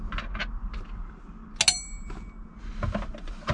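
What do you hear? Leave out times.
Hand work with a screwdriver on a truck's steering column being taken apart.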